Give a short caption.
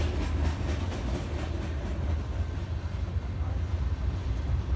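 Freight cars rolling past close by.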